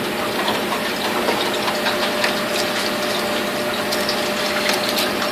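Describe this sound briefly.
Steady low hum of a small submersible water pump running in a reptile water bowl.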